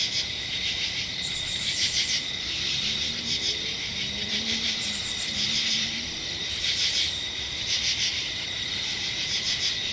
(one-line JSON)
{"title": "Serpentine Trail, Owings Mills, MD, USA - Serpentine Trail", "date": "2019-09-09 10:03:00", "description": "An orchestra of crickets and cicadas play out in the night, an hour northwest from Baltimore.", "latitude": "39.41", "longitude": "-76.84", "altitude": "185", "timezone": "America/New_York"}